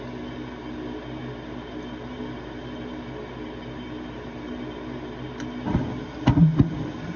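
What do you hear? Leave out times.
Gas furnace lighting off: the draft inducer hums steadily while the hot surface igniter heats.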